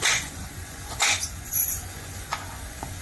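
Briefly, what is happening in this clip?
Kitchen knife chopping bitter gourd on a wooden cutting board.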